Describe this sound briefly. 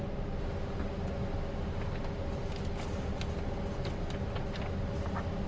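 Steady flight-deck noise of an Airbus A320 on the ground with its engines at idle: a constant low rumble under a steady hum.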